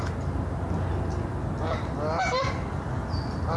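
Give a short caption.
Canada geese honking, about a dozen calls scattered throughout, some in quick pairs.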